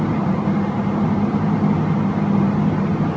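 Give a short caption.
Steady mechanical hum of a motorized rotating display turntable, even and unbroken throughout.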